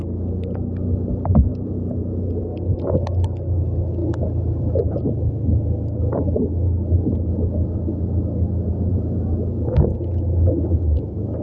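Motorcycle engine running steadily while riding on a wet road: a low, even hum with scattered sharp ticks throughout.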